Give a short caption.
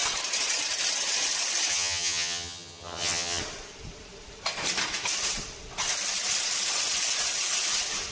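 Semi-automatic chain-link fence machine running as it weaves steel wire into diamond mesh: a steady mechanical clatter.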